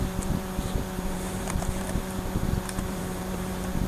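A few scattered computer-keyboard keystrokes over a steady low hum.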